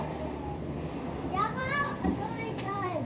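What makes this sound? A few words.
child voice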